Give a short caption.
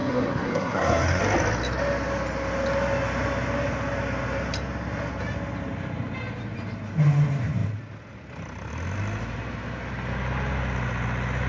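Massey Ferguson 385 tractor's diesel engine working under load as it pushes sand with a front blade. The revs rise and fall several times.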